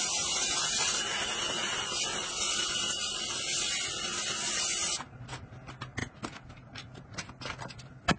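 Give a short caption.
A soapy bath sponge being squeezed and rubbed.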